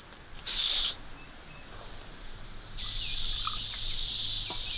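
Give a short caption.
Canister gas backpacking stove under a pot of water.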